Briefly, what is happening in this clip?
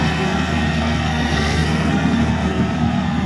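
LiuGong 939E excavator's diesel engine running steadily under hydraulic load as the machine swings and works its boom, arm and bucket.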